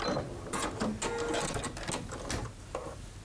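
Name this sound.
sewing machine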